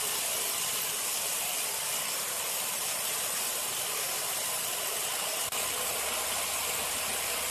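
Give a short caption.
Large band sawmill's blade cutting lengthwise through a big log, a steady hissing rush of blade and sawdust.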